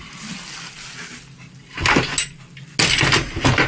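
Handling noise of a telescope packed in bubble wrap in a wooden box. A few sharp knocks come about two seconds in, then a quick run of crackling clicks as the plastic wrap and parts are moved.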